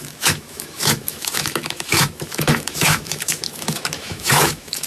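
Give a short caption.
Hands pressing, poking and pulling apart a large mass of fluffy slime in a glass bowl.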